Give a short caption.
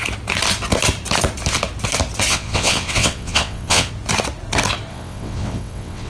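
A deck of oracle cards being shuffled by hand: a long run of quick, crisp card clicks and flicks.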